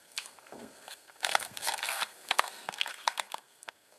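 Handling noise from a handheld camcorder being moved about: rustling and crinkling, loudest about one and a half seconds in, with scattered sharp clicks.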